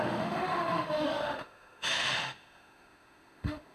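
A short breathy hiss, like a person's exhale or sigh, about two seconds in, and a single soft knock near the end; the rest is faint room noise.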